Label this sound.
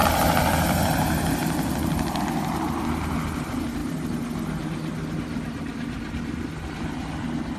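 helicopter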